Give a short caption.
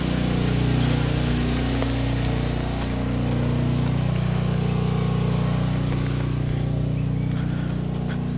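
Portable generator engine running steadily: a constant low hum whose pitch wavers slightly.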